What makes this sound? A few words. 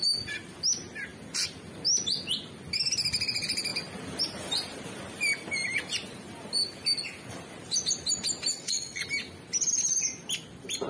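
leafbird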